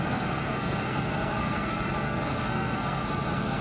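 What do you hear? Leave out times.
Fire engine diesel engines running steadily at a fire scene, a continuous mechanical drone.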